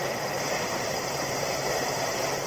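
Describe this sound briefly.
Freight train of tank wagons rolling past on the curve, a steady rumble and rattle of wheels on rail that slowly fades as the last wagons pass.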